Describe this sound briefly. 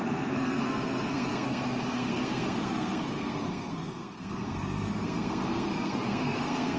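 A JCB 3DX Super backhoe loader's diesel engine runs loudly under load as the machine pushes dirt with its front bucket. The engine note rises in pitch a few times as it revs up to work.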